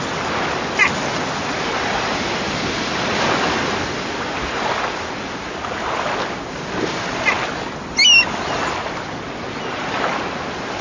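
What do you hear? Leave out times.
Seaside ambience.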